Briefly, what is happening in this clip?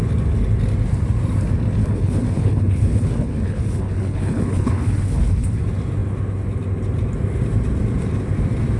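Steady in-cabin rumble of a car driving along a road: engine and tyre noise heard from inside the car.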